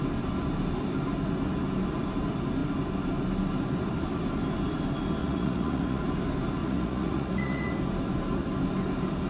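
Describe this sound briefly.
Remi R-8C BL benchtop centrifuge spinning steadily at 4500 RPM, a steady hum.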